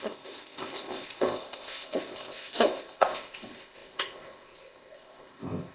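A metal ladle stirring and scraping puffed rice around an aluminium kadai over a frying tempering of mustard seeds and garlic, in irregular strokes; the stirring thins out in the last second or so.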